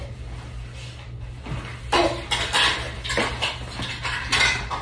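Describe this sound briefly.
Scattered light knocks and clinks of small objects being handled, coming in short clusters.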